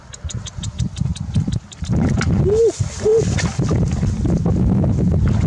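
Fish thrashing in a mesh dip net as they are tipped into a plastic bucket: a quick run of light slaps and ticks, about six a second, that fades out. A low rumble of wind on the microphone runs under it. A little past the middle come two short cries that rise and fall.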